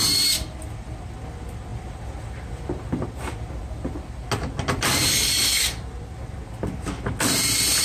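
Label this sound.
cordless drill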